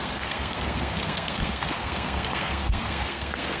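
Outdoor woodland ambience with faint scattered drips of rain ticking on leaves and a low rumble of wind on the microphone, broken by a single short low thump about three seconds in.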